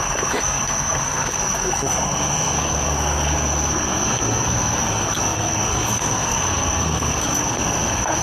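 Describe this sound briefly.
Steady high-pitched trilling of a night-insect chorus, with scattered light footsteps and clicks on pavement.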